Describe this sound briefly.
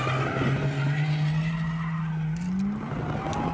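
Drift car's engine heard from inside the cabin, revving up and down as the car slides through a corner in tandem.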